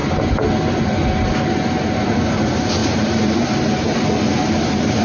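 Steady low rumbling background noise of a small restaurant with a faint steady hum, and a single light clink about half a second in.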